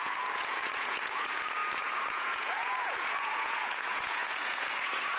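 A large audience applauding steadily, with drawn-out high-pitched cheers rising and falling over the clapping several times.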